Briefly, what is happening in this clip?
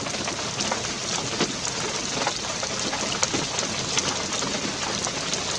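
Light rain falling on pine trees and a forest floor of fallen pine needles: a steady, even hiss sprinkled with many small drop ticks.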